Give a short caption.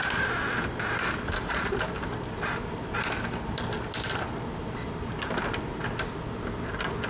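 Scattered light clicks and rattles of keys being fetched and handled.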